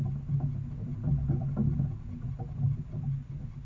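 Low, steady rumble from a trail camera's own audio, with a few faint knocks scattered through it.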